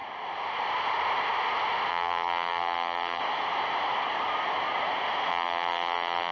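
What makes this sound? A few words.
noise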